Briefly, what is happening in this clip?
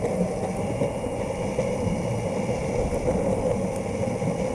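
Boosted electric skateboard rolling over pavement, its wheels rumbling and its motor whining steadily, the pitch drifting slowly up and down with speed.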